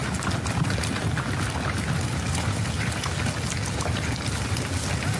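Herd of cattle walking past, their many hooves crunching through snow in a faint, continuous, irregular patter of small clicks.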